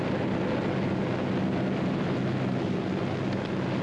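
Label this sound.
aircraft engine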